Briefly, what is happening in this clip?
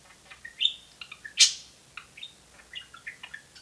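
Budgerigar chirping in a quick, continuous stream of short calls, with several sharper, louder chirps scattered through.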